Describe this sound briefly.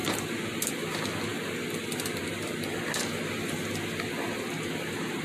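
A few light, sharp clicks and taps from craft supplies being handled on a tabletop.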